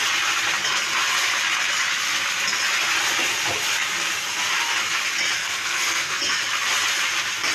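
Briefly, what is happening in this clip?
Rice vermicelli sizzling as it fries in oil in a Teflon pan over a gas flame.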